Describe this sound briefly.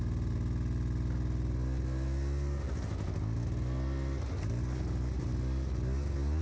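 Polaris ATV engine running under way, its pitch repeatedly rising and falling as the throttle is opened and eased off, with rattling throughout.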